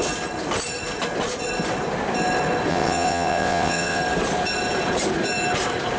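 Budd RDC diesel railcar rolling slowly past close by: a steady running roar with a high-pitched wheel squeal held throughout, and wheels clicking and knocking over rail joints at irregular intervals.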